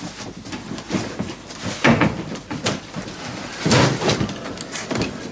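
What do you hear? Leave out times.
Scuffing and light knocking of someone moving about in the dark.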